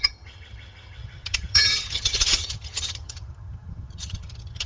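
Metal climbing hardware, carabiners and a belay device, clinking and jangling as it is handled, in quick clusters of clicks, the densest about two seconds in and another group near the end.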